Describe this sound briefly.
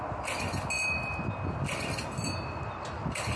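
Irregular light metallic clinks, each ringing briefly at the same high pitch, in small clusters over a steady background hiss.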